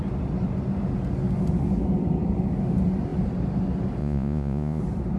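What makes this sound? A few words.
airliner engine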